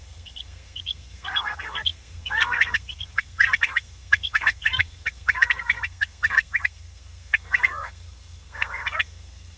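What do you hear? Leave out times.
Common quail calling over and over.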